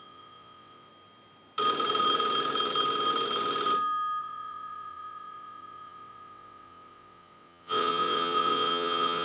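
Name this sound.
telephone bell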